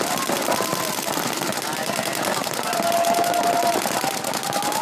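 Paintball markers firing rapidly and continuously, the sharp pops of several guns running together without a break.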